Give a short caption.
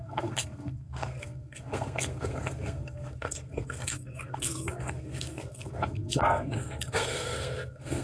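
Close-miked eating: wet chewing and biting of spicy pork ribs and rice eaten by hand, a steady run of short clicks and crunches, over a steady low hum.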